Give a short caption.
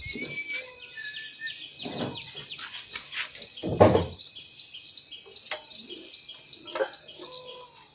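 Small birds chirping over a steady high insect hiss.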